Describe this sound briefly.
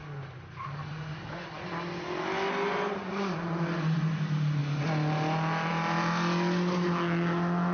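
Lada 2105 rally car's four-cylinder engine revving hard, its pitch repeatedly climbing and dropping through gear changes and lifts as it takes the corners.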